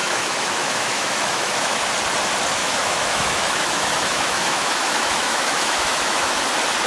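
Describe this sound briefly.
Running creek water, a steady, even rush with no change.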